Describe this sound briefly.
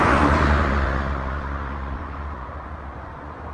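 Fast road traffic on a 60 mph road: about five vehicles pass one after another, each swelling up and fading away.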